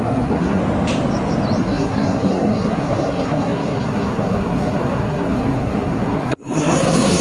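Steady hiss of distant surf breaking on a reef, with a bird's rapid run of high, quick chirps, about six a second, lasting a few seconds from about half a second in. Near the end the sound cuts out abruptly and gives way to a louder hiss.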